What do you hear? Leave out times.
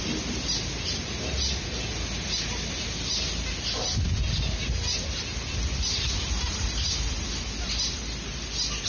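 A flock of zebra finches calling.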